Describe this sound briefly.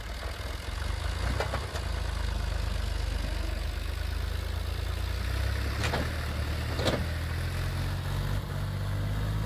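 Tractor diesel engine running steadily.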